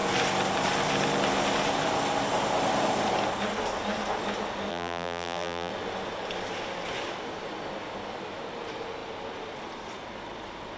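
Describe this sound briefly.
1996 Nova Bus RTS-06 transit bus with a Detroit Diesel Series 50 engine and Allison automatic transmission pulling away and accelerating.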